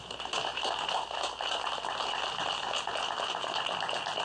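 Audience applauding: a steady run of many quick claps.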